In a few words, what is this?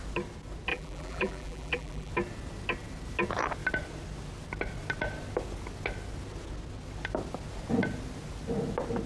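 clock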